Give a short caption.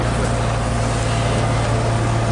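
HAMM tandem road roller's diesel engine running with a steady low drone, with a few brief scrapes of rakes dragged over fresh asphalt.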